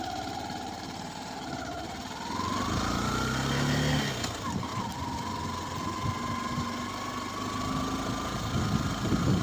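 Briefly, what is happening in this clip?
Motorcycle engine pulling away and accelerating through the gears.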